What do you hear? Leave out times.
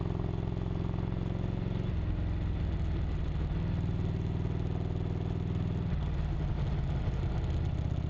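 1998 Harley-Davidson Road Glide's V-twin engine running under way on a winding road, its pitch rising and falling several times as the rider comes on and off the throttle through the curves.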